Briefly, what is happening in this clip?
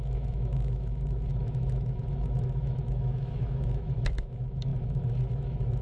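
Wind rumble and tyre-on-tarmac noise from a road bike riding at about 20 mph, picked up by a bike-mounted action camera, with a few light clicks and rattles.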